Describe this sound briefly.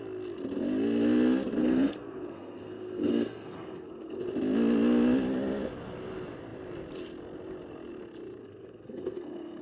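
KTM dirt bike engine on the trail, opening and closing the throttle in repeated short bursts of revs.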